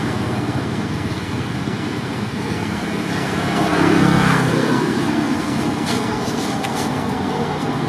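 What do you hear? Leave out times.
Road traffic going past: motor vehicle noise that swells and fades several times, with brief low engine tones as vehicles pass.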